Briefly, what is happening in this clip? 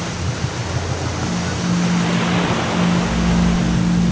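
Ocean waves rushing and washing in surf, with a steady low hum underneath.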